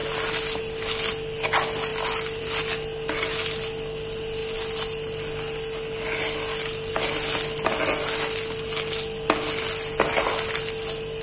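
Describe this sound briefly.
Wet squelching and squishing of a hand kneading grated potato into thick chickpea-flour batter in a stainless steel bowl, in irregular, repeated strokes.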